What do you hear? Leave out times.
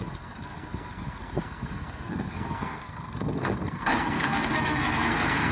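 Massey Ferguson MF 260 tractor's turbocharged diesel engine running under load as its front-mounted reaper cuts standing wheat.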